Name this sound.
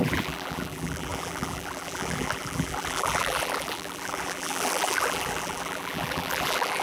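waves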